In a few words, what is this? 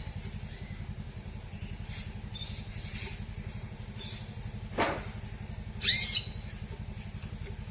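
canary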